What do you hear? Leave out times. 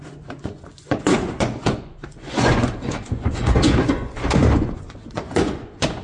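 Plastic interior floor trim of a Honda Element being pried up and handled: a string of irregular knocks, clicks and clip pops.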